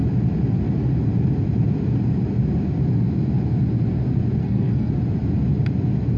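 Steady low cabin noise of an Airbus A330-300 in flight on approach: engine and airflow noise heard from inside the cabin. A faint click comes about five and a half seconds in.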